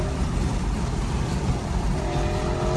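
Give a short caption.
Camaro ZL1's supercharged 6.2-litre V8 heard from inside the cabin while cruising, a steady low rumble with road noise.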